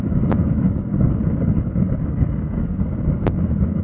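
Steady low rumble of engine and wind noise, as heard from an aircraft in flight, with two faint sharp clicks about half a second in and about three and a half seconds in.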